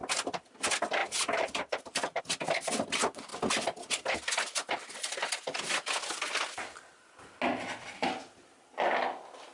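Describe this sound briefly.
Hard walnut shells clicking and rattling as they are gathered up by hand.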